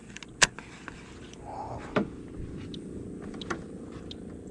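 A few sharp clicks and light handling noise from a baitcasting reel and rod, over a steady low background noise.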